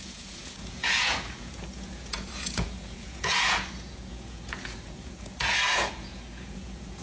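Spatula scraping under cooked pancakes on an electric griddle to lift them off, three short scrapes about two seconds apart, with a few light clicks between.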